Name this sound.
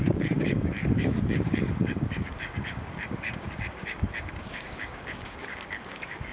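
duck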